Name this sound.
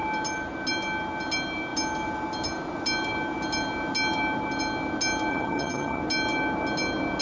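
crossing bell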